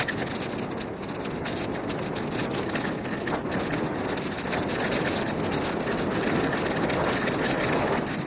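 Bicycle tyres rolling fast over a dirt and gravel trail: a steady dense crunching with many small clicks and knocks from the bike, mixed with wind on the microphone. It fades near the end.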